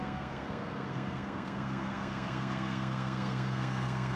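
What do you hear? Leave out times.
The 1930 Willys Whippet's flathead straight-six running as the car drives past, a steady low engine note over road noise.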